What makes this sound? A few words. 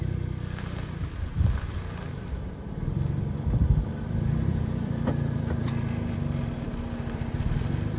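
vehicle engine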